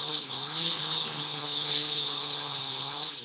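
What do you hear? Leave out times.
Small chainsaw cutting into the trunk of a large albizia tree.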